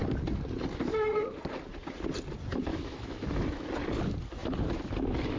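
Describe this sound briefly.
Electric mountain bike riding fast down a rocky trail: tyres rumbling over stones and the bike clattering and rattling with many quick knocks.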